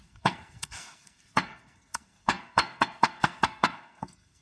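A cleaver chopping Thai basil leaves on a thick wooden chopping board. A few separate knocks come first, then a quick run of about eight chops at roughly six a second a little past the middle.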